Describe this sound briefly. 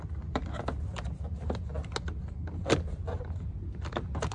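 Plastic door sill trim of a 2011 GMC Sierra 1500 being pressed back into place by hand: a run of irregular clicks and knocks.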